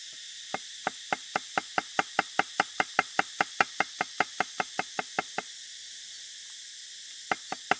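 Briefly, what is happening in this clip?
Cleaver chopping shallots and garlic on a wooden chopping block.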